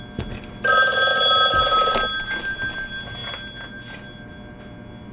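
Corded landline telephone ringing once, one ring about a second and a half long starting about half a second in, its tone fading away afterwards. A few faint knocks come just before it, near the start.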